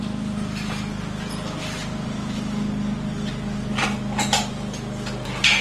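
Clanks and knocks from a welded steel box-section frame being shifted on a trailer and a jack stand being set under it: a couple of sharp metal knocks about three and a half seconds in and a louder one near the end, over a steady low hum.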